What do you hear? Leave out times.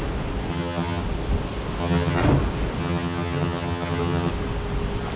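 Ferry engine running steadily, a deep rumble with a faint steady hum, mixed with wind on the microphone.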